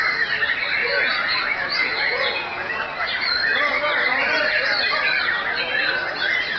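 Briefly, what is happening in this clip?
Many caged white-rumped shamas (murai batu) singing at once in a contest, a dense overlapping chorus of quick whistles and chirps that never lets up.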